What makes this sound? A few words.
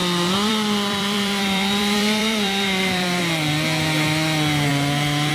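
chainsaw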